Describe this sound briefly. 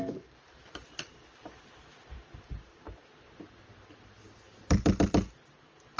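Hammers striking T1-11 plywood siding and its nails, in many short bursts of quick blows.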